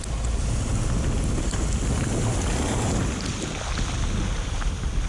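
Wind buffeting the microphone of a camera on a moving vehicle: a steady low rumble that swells around the middle, with scattered faint ticks.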